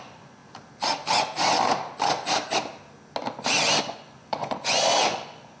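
Milwaukee M18 cordless drill driving the bolts of a duct clamp tight, in about five short runs with pauses between them. Each run's motor whine rises and falls in pitch.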